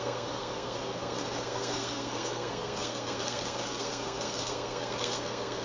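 Soft, intermittent rustling of a diamond-painting canvas's clear plastic cover being handled and smoothed, over a steady low hum and hiss.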